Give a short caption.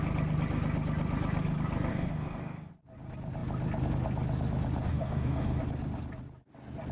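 A sailboat's outboard motor running steadily with a low hum.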